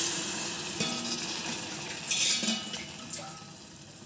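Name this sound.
cooking pot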